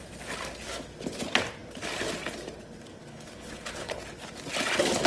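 Fabric ribbon rustling and crinkling as it is pulled off a spool and gathered into loops, with a few sharp crackles and a louder rustle near the end.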